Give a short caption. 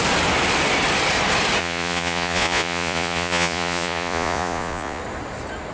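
Great Western Railway Hitachi Intercity Express Train passing.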